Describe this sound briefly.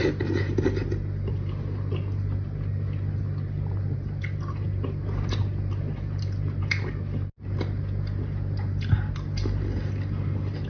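A person eating with their hands from a plate: chewing, and scattered light clicks and clinks of fingers and food against the plate, over a steady low hum.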